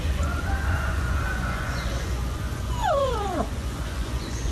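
A single animal whine, falling steeply in pitch over about half a second, about three seconds in.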